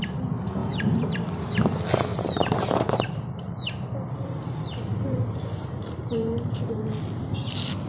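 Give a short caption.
Young chickens peeping.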